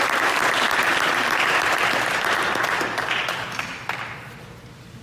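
Audience applauding, with sharp single claps close by, fading out about four seconds in.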